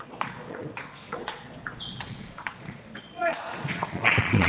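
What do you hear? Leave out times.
Table tennis ball clicking back and forth off the rubber bats and the table in short rallies, with people talking in the hall around it.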